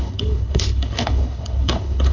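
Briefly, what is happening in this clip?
Light handling clicks and taps as a metal drinks can and cord are worked by hand.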